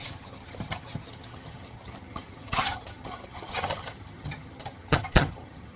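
Handling noise from a trading-card collector's pack: scattered rustles and light taps of cardboard and plastic packaging, with a louder rustle about three seconds in and a couple of soft knocks about five seconds in.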